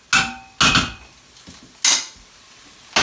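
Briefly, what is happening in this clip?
A spoon knocking against the stainless steel inner pot of an Instant Pot while deglazing: about five sharp, separate clanks, some with a brief metallic ring.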